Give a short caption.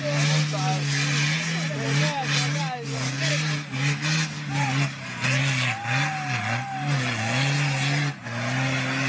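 Off-road 4x4's diesel engine revving hard under heavy load on a steep climb, its pitch rising and falling with the throttle. Thick black smoke shows it is being worked at full load.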